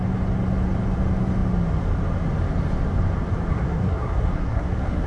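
Steady road noise inside a pickup truck's cab at highway speed: tyre and engine noise, with a low steady hum that stops about one and a half seconds in.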